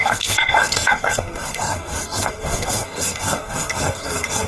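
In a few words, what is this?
grinding stone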